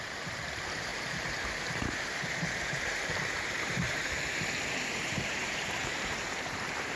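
Steady rushing of a mountain stream, with a few soft, irregular footfalls on a wooden boardwalk.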